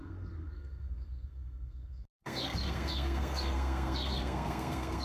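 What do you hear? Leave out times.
Birds chirping in short, repeated calls over a steady low rumble.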